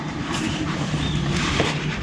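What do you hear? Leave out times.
A camping backpack with a mountain bike strapped to it being heaved onto someone's back: scattered knocks and rustles over a steady low hum.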